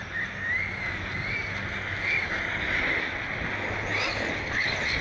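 Traxxas E-Revo RC truck's Castle brushless electric motor whining, its pitch rising and falling with the throttle over the hiss of tyres on asphalt, with louder, sharper bursts near the end.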